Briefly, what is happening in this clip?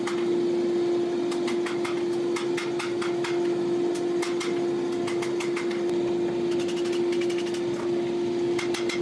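A glowing steel blade blank being forged with a hand hammer on an anvil.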